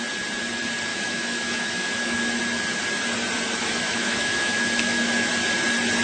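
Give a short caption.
Steady hiss with a thin, steady high tone and a faint low hum that comes and goes, slowly growing louder.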